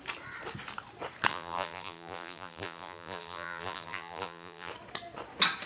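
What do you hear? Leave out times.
Close-up eating sounds of grilled chicken being bitten and chewed: an irregular run of short crunches, clicks and wet mouth sounds.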